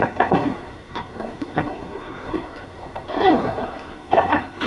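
Small clicks and taps of hands working a bench sander's tilting metal table and its angle-adjustment knob while a plastic square is held against the sanding disc, with a short rub a little past halfway and a sharper click near the end.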